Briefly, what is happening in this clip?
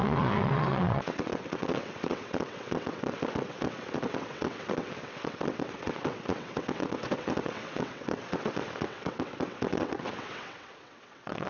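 Several banger racing cars' engines revving.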